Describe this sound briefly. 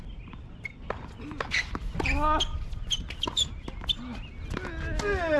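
Tennis on an outdoor hard court: scattered sharp knocks of racket strikes, ball bounces and footsteps, with voices in the background.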